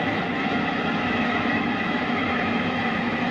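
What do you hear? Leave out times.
Model freight train, hauled by a model NSB El 16 electric locomotive, running on layout track: a steady, continuous running sound with several held tones.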